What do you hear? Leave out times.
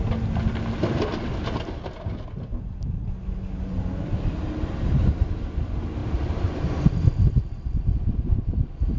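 Caterpillar 320D hydraulic excavator working gravel: its diesel engine runs steadily and swells under load.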